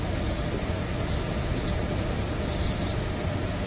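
Marker pen writing on a whiteboard: a few short, faint squeaky strokes, the longest just before three seconds in.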